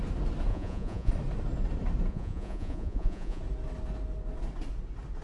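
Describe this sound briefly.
CSX freight train led by EMD SD70MAC and SD40-2 diesel locomotives rolling past, with a steady diesel rumble and wheels clacking on the rails.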